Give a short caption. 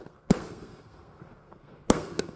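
A 25 mm, 30-shot consumer fireworks cake firing, with sharp reports of its tubes launching and shells bursting. A few spaced shots come first.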